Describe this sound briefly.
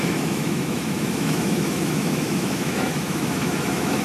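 Pickup truck engine idling steadily while the truck creeps forward onto an egg.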